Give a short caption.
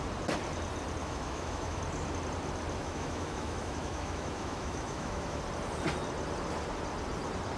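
Steady outdoor background hiss with a faint, steady high-pitched tone, broken by sharp clicks.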